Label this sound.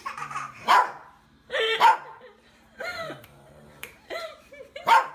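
dog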